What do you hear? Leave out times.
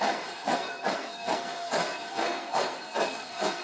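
Narrow gauge K-36 Mikado steam locomotive working slowly.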